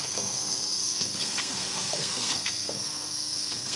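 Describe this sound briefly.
Zipper-bag packing machine for snacks running: a steady hiss of compressed air with repeated clicks and knocks from its pneumatic cylinders and bag grippers.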